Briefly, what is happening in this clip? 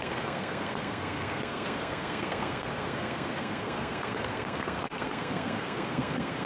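Steady rushing of a mountain valley stream.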